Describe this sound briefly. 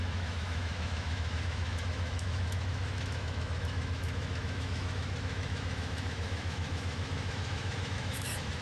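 Diesel locomotives approaching under power at the head of a freight train: a deep, steady engine rumble that builds as they draw nearer, with a few brief sharp ticks.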